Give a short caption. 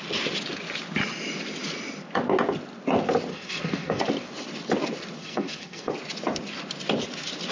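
Scattered clicks, taps and rustling from gloved hands screwing a new transmission filter onto a Kubota BX1870 tractor's transmission, worked from underneath.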